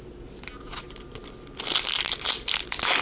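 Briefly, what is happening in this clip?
Foil trading-card packs being torn open and crinkled by hand.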